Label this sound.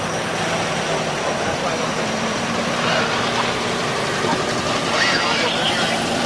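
car engine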